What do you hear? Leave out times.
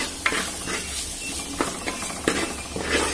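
Vegetables and spices sizzling in a hot pan while a spatula stirs and scrapes them, with frequent short scrapes and clinks of the spatula against the pan over a steady hiss.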